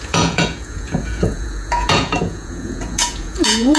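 A metal spoon scraping and clinking against a saucepan as thick rendang is scooped out into a ceramic dish: a run of irregular sharp clinks and scrapes.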